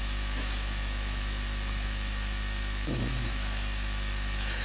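Steady electrical mains hum with a buzz of overtones, and a faint brief low sound about three seconds in.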